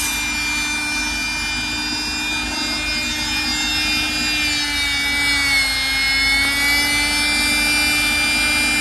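Corded electric air pump running steadily, inflating an air mattress through its valve: a steady motor whine whose pitch sags a little about four and a half seconds in and then recovers.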